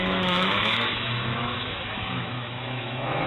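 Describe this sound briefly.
Classic Ford cars driven hard on a drift circuit, engines revving up and down as the throttle is blipped and held through the slides.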